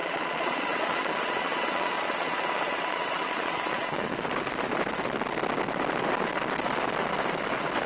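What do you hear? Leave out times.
UH-60 Black Hawk helicopter in flight, heard from inside the cabin with the door open: a steady, loud roar of rotor and turbines with a constant high whine.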